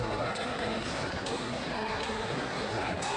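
Basketballs bouncing on a gym's hardwood court amid general gym noise, with voices talking in the background.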